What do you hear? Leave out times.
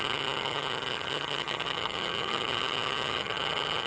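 AJS 650 CSR parallel-twin motorcycle engine running under way, heard from the bike itself.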